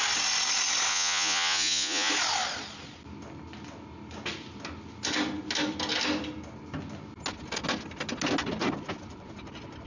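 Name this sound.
power tool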